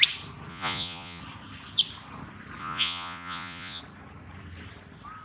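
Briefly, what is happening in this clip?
Baby long-tailed macaque crying.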